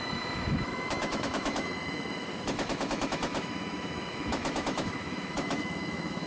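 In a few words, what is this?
machine gun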